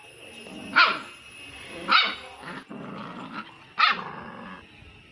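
A puppy barks in short, sharp yaps: a quick run of three at the start, then single barks about a second or more apart.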